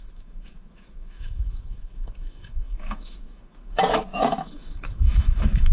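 Metal pots and dishes clinking and scraping as they are washed by hand in a plastic basin, with two louder ringing clanks about four seconds in. A low rumble comes in near the end.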